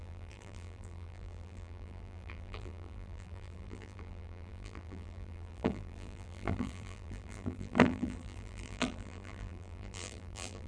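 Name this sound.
screwdriver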